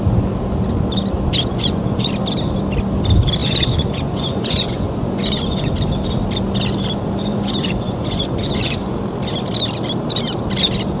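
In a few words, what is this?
tern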